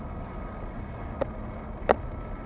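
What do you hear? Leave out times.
Road and engine noise inside a moving car's cabin: a steady low rumble.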